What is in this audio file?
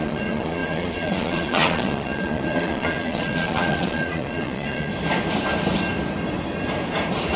Railroad Crossing and Freight Train Passes
Cars and a motorcycle cross track just before the crossbuck begins to clang and a freight train rumbles past for about 5 minutes.
rail, car, traffic, train, crossbuck, freight, motorcycle, clang, railroad, tracks, field-recording